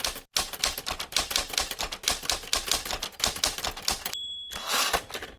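Manual typewriter keys clacking in a quick, uneven run for about four and a half seconds. Then the carriage bell dings once, and the carriage is pushed back with a short rushing slide.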